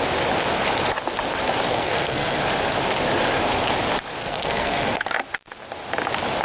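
Steady hiss of rain falling on the wet foliage and ground, dropping away briefly twice near the end.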